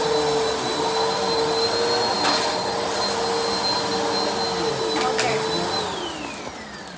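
Bissell PowerForce Helix Turbo upright vacuum cleaner running on a shag rug with a steady whine. It is switched off a little over five and a half seconds in, and its motor pitch falls as it spins down. A couple of sharp clicks come through while it runs.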